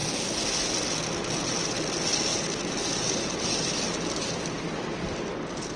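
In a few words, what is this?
pouring rice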